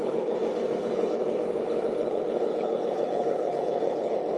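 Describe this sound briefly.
Diesel truck engine sound from an RC Scania tipper truck's sound module, running steadily with an even knocking pulse.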